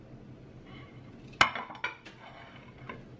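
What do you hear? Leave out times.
Ceramic dinner plates set down on a granite countertop.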